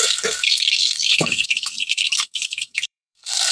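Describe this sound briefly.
Hot oil in a kadai sizzling loudly as turmeric-marinated small fish fry.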